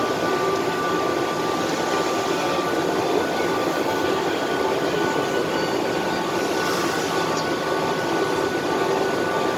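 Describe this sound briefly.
Mazak Vortex Horizontal Profiler's automatic pallet changer moving its large pallet table: a steady mechanical running noise with faint steady whine tones.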